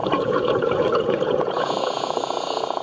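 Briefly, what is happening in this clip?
Scuba diver's regulator breathing underwater.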